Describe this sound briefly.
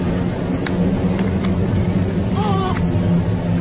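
A steady low droning hum.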